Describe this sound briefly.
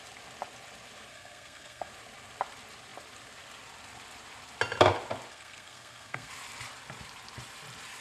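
Ground beef and diced onions sizzling in a nonstick frying pan while a wooden spatula stirs them, with scattered light clicks.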